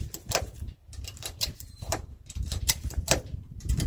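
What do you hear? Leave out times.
Rapid, irregular metallic clicks of 9mm cartridges being pressed one by one into a Canik TP9SA Mod 2 pistol magazine.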